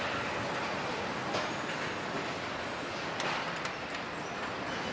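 Car assembly line machinery running: a steady mechanical din from the overhead body conveyor and plant equipment, broken by a few sharp knocks, once about one and a half seconds in and twice around three and a half seconds in. A faint high whine stops about three seconds in.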